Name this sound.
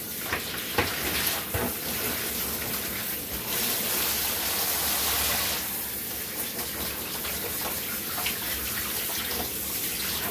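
shower sprayer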